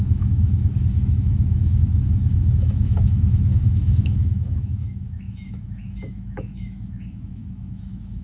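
A steady low engine drone that drops away about four and a half seconds in. After it, birds chirp in short calls, with a few light clicks.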